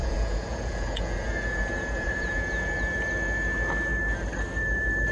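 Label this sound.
freight train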